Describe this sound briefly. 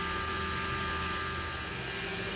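Mazak FJV-250 vertical machining center grinding a quartz plate with an 80 mm grinding tool at 1500 rpm on a shallow 0.03 mm pass: a steady hiss with several steady whining tones.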